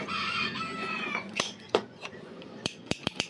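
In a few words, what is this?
pipe cutter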